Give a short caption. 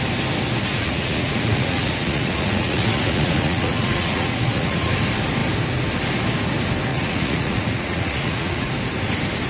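Steady industrial machinery noise of a pasta production line: a dense rushing of fans and motors with a faint high whine.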